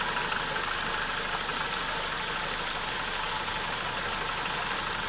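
Yamaha 115 hp outboard motor idling steadily.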